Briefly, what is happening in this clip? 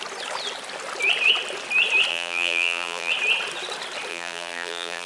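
Nature ambience of a steadily running stream.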